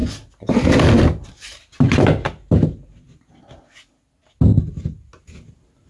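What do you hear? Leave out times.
Scroll-sawn wooden corbel pieces being handled and fitted together: a series of sharp wooden knocks and thunks.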